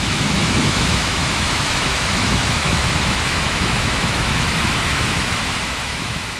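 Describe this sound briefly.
Sea surf breaking and washing onto a sandy beach.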